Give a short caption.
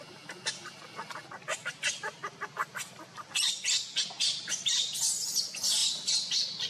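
Newborn baby macaque crying.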